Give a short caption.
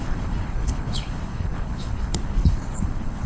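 Wind rumbling and buffeting on the microphone.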